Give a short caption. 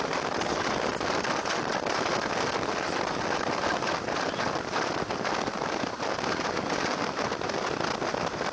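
Steady wind rush and road noise from a motorcycle riding at highway speed, with wind buffeting the microphone of a camera mounted behind the windscreen.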